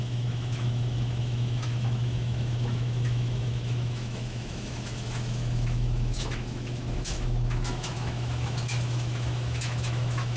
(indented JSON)
{
  "title": "W Lafayette Ave, Baltimore, MD, USA - Dryer cycle",
  "date": "2019-09-03 15:45:00",
  "description": "A dryer containing a pair of jeans and other items of clothing.",
  "latitude": "39.31",
  "longitude": "-76.62",
  "timezone": "GMT+1"
}